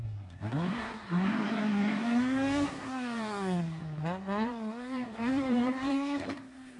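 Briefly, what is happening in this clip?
Rally car engine revving hard through the gears on a stage, its pitch climbing and dropping sharply with each gear change and lift off the throttle.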